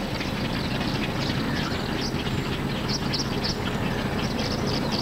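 Nesting colony of large wading birds calling from their treetop nests: a faint, steady, dense chatter of many short high calls overlapping, several a second.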